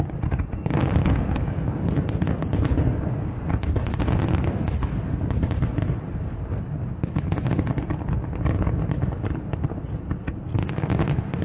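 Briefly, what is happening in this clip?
Fireworks display.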